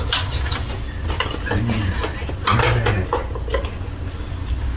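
Light clicks and taps of spice jars and their lids being handled, with a louder cluster of knocks a little past the middle.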